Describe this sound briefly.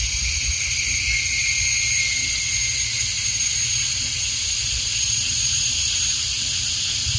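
Air hissing steadily out of a tire's open valve stem with the valve core removed, as the tire deflates.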